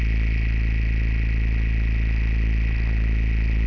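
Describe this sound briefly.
Steady, loud hum of a camera drone's motors and propellers, picked up by its own onboard microphone.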